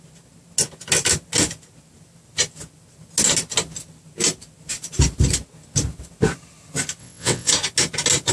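A combination wrench turning and clinking against the nuts on the steel threaded rods of a Prusa Mendel frame as they are tightened: irregular sharp metal clicks and clatters, sparse at first and coming thicker toward the end.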